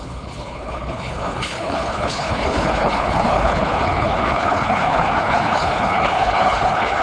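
A loud, steady rushing noise swells over about three seconds and then holds, with a few sharp clacks of sticks striking each other.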